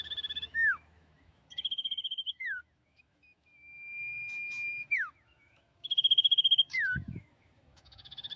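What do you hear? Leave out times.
Common ioras calling.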